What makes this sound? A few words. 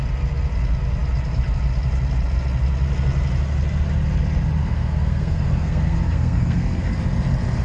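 crane engine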